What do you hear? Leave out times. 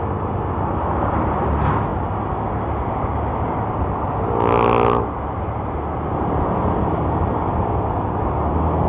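Steady engine and wind rush of riding along on a motorcycle behind minibuses.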